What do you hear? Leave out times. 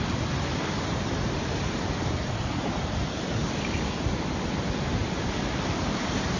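Wind rushing and buffeting the microphone on a moving land yacht, with the hiss of surf breaking along the beach.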